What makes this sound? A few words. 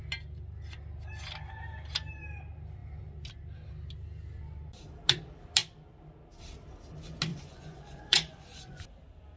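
rifle bolt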